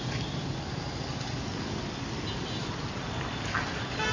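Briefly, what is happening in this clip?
Street background noise: a steady rumble of traffic with brief distant horn toots now and then.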